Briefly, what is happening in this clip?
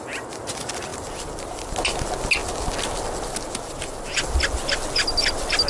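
Ground squirrel giving short, sharp chirps.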